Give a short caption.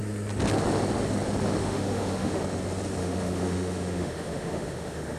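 Yamaha XJ6 Diversion's 600cc inline-four running steadily under way, with wind and wet-road tyre noise.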